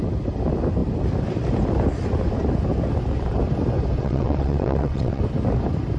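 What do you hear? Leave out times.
Steady wind rumble buffeting the microphone of a moving camera, mixed with the running noise of a motorcycle ride.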